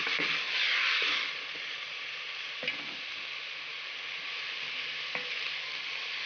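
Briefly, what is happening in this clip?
Potatoes and cauliflower sizzling as they fry in oil in a metal pot (degchi), the bhuna stage of aloo gobhi.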